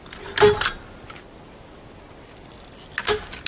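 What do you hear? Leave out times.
Hand staple gun fastening plastic film to a log frame.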